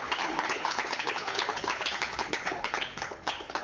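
A small group clapping their hands in applause: dense, uneven handclaps throughout.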